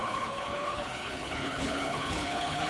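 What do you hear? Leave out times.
Electric train pulling away.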